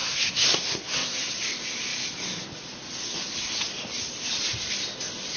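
Soft, repeated scratching and rubbing strokes on hair and scalp during a head massage, about two a second.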